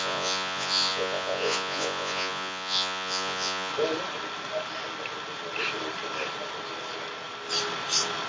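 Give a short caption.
Small clicks and rustles of hands, a comb and hair elastics working in a toddler's hair while ponytails are tied, with a few brief soft vocal sounds from the child.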